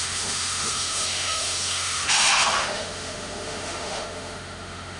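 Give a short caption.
Rubbing and scrubbing on surfaces during car detailing, over a steady low machine hum.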